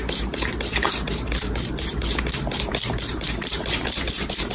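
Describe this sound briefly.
A small grooming comb scratching through a cat's fur.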